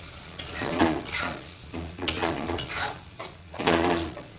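A spatula stirring and scraping through thick tomato purée and fried masala in a kadai: a run of wet scrapes and knocks, about two a second.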